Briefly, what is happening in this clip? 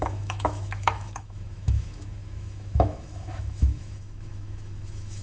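Kitchen utensil handling: a metal spoon scraping and knocking against a steel pot and plastic cups.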